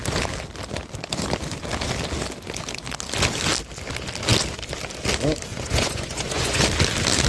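Thin white plastic bag crinkling and rustling continuously in irregular crackles as it is handled and worked open.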